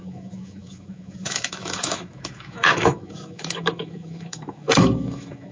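A Ninja Foodi multicooker's lid is handled and shut. There is a short rustle of handling, a few sharp clicks and knocks, and then one loud clunk about four and a half seconds in as the lid closes onto the cooker.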